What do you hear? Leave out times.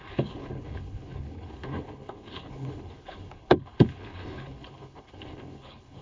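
Gill net being hauled by hand over the gunwale of a small wooden fishing boat: clusters of sharp knocks as the net's floats and weights strike the hull, over a low steady rumble.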